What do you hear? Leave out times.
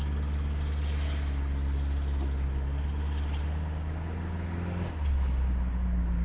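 1989 Dodge Caravan's turbocharged four-cylinder engine heard from inside the cabin.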